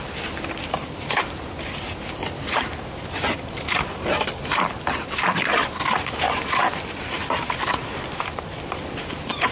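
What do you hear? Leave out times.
A knife whittling a wooden stick: separate shaving and scraping strokes.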